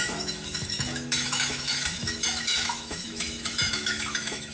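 Wire whisk beating two raw eggs in a glass baking dish: a rapid, continuous ticking of the whisk wires against the glass.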